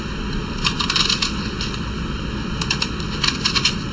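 A metal spoon and knife clicking and scraping against a marble mortar while scooping herb and spice stuffing, in two clusters of small quick clicks: one about a second in, another from about three seconds in.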